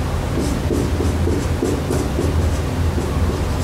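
Felt-tip marker writing on a white board: a quick run of short scratchy strokes as characters are drawn, over a low steady hum.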